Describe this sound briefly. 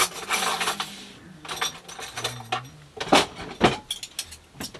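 Tableware clinking and scraping as food is served: a metal spoon tapping and scraping against a baking tray and plates, with a series of sharp clinks.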